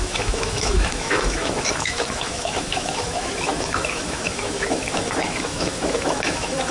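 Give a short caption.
Close-up eating sounds of fufu and egusi soup eaten by hand: soft wet chewing and lip-smacking clicks scattered through, over a faint steady hiss.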